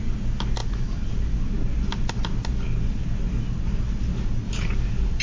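A steady low hum with sharp clicks: two about half a second in, four more in quick succession around two seconds in, and two brief hissy bursts near the end.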